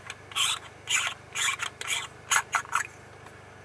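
Threaded rings of a wide-angle/macro lens adapter scraping as the macro element is unscrewed from the wide-angle element by hand, in about five short strokes over the first three seconds.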